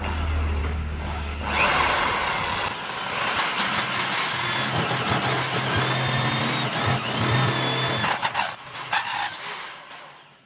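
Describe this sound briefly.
Electric hand drill running under load, driving a lathe-mounted drilling attachment whose bit cuts into a steel flat bar held in the lathe chuck, with a wavering high whine over the noise.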